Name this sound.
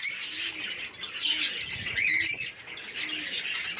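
budgerigar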